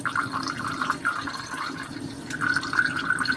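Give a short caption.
Hydrochloric acid pouring into a glass beaker of water around rusty steel bolts.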